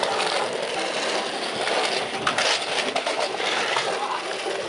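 Skateboard wheels rolling over rough concrete in a DIY bowl, a steady grinding rumble broken by sharp clacks and scrapes of the board and trucks.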